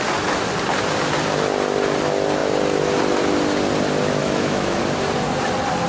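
Playback of a phone's voice-recorder audio captured while buried in the soil: a loud, even hiss like rushing water. From about one and a half seconds in, a faint drawn-out tone rises out of the hiss for a couple of seconds, which the uploader likens to a person crying.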